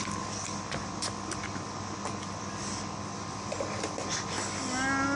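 A steady background hum with scattered light clicks and taps as plastic toys are picked up from the grass. Near the end comes a drawn-out, slightly rising vocal sound.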